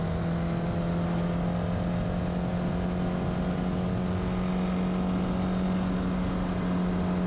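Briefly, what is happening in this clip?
Kawasaki GT 550's air-cooled inline-four engine running steadily at cruising speed.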